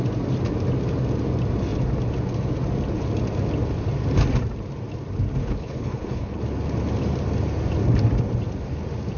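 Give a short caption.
Steady tyre and road rumble inside a car's cabin as it drives a wet highway in heavy rain, with rain noise on the car.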